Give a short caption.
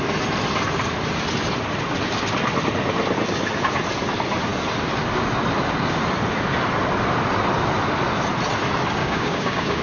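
Container wagons of a long freight train rolling past: a steady noise of steel wheels on rail, with clickety-clack from the wheels passing over rail joints.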